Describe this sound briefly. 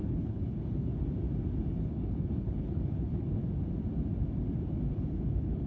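Steady low roar of an Airbus A321neo in flight, heard inside the cabin: engine and airflow noise from its Pratt & Whitney PW1100G geared turbofans.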